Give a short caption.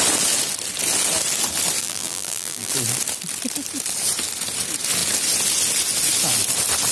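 Dry bamboo leaves crunching and crackling with rubbing and scraping on the microphone as a person slips and slides down a steep slope of leaf litter, continuous dense crackle throughout.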